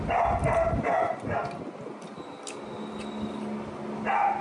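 Dog barking: three quick barks in the first second and a half, then two more a little past four seconds in.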